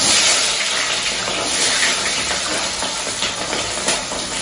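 Chopped shallots and garlic sizzling in hot oil in a clay pot: a loud, steady hiss that starts abruptly.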